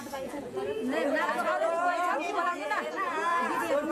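Lively group chatter of women's voices, several people talking over one another at once.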